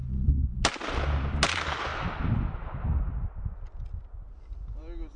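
Two shots from a SCAR 17 rifle, a little under a second apart, each followed by a long fading echo, over a low rumble.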